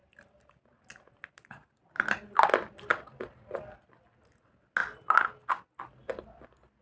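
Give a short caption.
A bar of slate being bitten and chewed.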